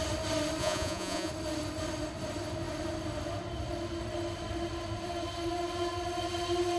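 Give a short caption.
Amtrak ACS-64 electric locomotive and its passenger cars pulling into a station, growing louder as they approach and pass.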